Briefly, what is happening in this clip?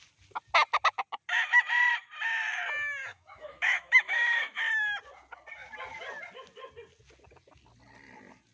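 Gamefowl roosters crowing.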